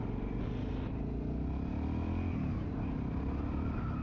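Motorcycle engine running loud, its pitch rising and then falling as it is revved about halfway through.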